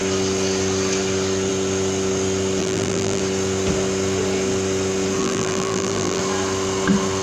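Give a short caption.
Small 1-litre electric vacuum pump running with a steady hum, pulling vacuum on an OCA film laminator's mould. A few light clicks come from handling the machine.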